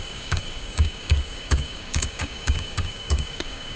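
Computer keyboard being typed on: an irregular run of key presses, about three or four a second, as a short word is entered.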